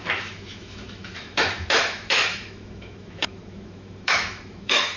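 Objects being picked up and set down on a white bookshelf's shelves: about six sharp knocks and clacks at irregular intervals, starting about one and a half seconds in.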